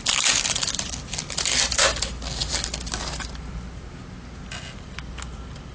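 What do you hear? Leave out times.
Panini Prizm Euro 2016 foil trading-card packs crinkling and being torn open, in three bouts of crackly rustling.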